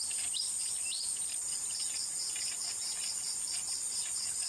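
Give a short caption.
Steady chorus of insects trilling high and pulsing rapidly and evenly.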